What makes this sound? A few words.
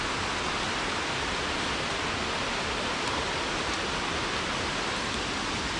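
waterfall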